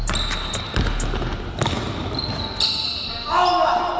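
Basketballs bouncing on a gym floor in a few irregular bounces, with voices near the end.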